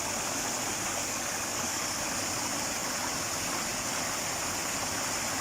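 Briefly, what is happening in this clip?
Small garden stream spilling over a low rock cascade.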